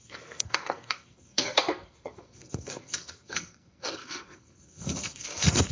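Irregular rustling, scraping and clicking handling noise, picked up by an open microphone on a video call. The loudest stretch comes about four and a half to five and a half seconds in.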